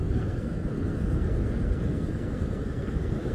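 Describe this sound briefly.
Heavy storm-driven ocean surf breaking and washing up a sandy beach: a steady rushing roar with a strong low rumble.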